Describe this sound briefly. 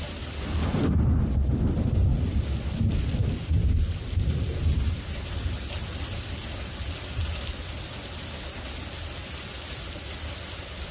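Heavy rain falling steadily.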